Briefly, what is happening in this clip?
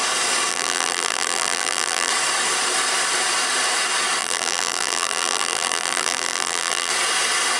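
Propane torch burning with a steady, loud hiss, melting silver for a casting.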